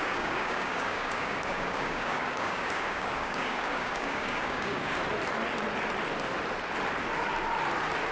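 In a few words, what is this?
applause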